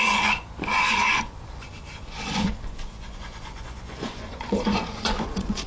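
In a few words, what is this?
marking tool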